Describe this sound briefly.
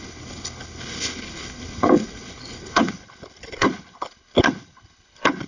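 Hammer striking a wooden timber-frame brace: a softer knock.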